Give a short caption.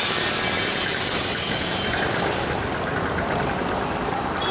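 Street traffic noise heard from a moving two-wheeler.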